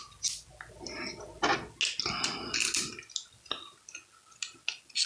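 Parts of a spinning reel clicking and scraping as the reel is handled and fitted back together: a run of sharp, irregular small clicks with some brief rubbing in the first half.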